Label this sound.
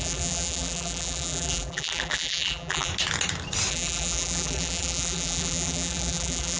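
spray can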